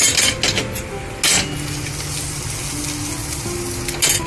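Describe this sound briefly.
Metal single-slice hot-sandwich pan (Montagna grill hot pan) being opened on a gas stove.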